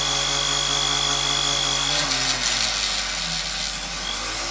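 Micromotor spinning the sintered diamond disc of a graver-sharpening device, running with a steady hum and a high whine. About two seconds in, the graver is pressed to the smooth superfinish edge of the disc: the motor's pitch dips slightly under the load and a light grinding hiss runs for a second or so.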